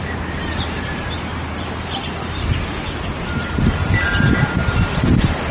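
Wind chime ringing a few clear metallic notes from about three seconds in, over a light breeze.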